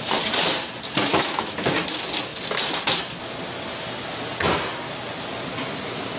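Kitchen utensils and dishes knocking and clattering: a quick run of sharp knocks and clinks for about three and a half seconds, then a few single knocks.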